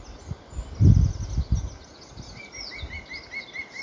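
Wild birds singing: scattered short chirps, then a quick run of about six evenly spaced notes in the second half, with a low rumble about a second in.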